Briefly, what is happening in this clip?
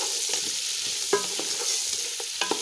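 Rabbit meat and sliced onions sizzling as they fry in a metal pot, stirred with a wooden spoon.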